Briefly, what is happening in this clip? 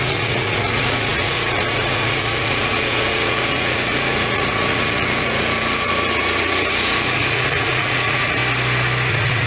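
Petrol engine of a 12-inch swingblade sawmill running steadily as its circular blade saws along a log.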